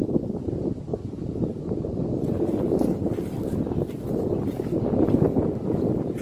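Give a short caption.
Wind buffeting the microphone, a steady low rumble.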